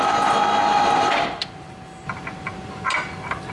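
Electric motor of the drop tower's hoist running with a steady whine while the 100 kg weight carriage moves in its steel frame. It stops with a clunk about a second in. Light metallic clicks of hardware being handled follow, with one sharper click past the middle.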